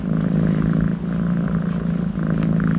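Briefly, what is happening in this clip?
Domestic cat purring steadily while being stroked under the chin and neck.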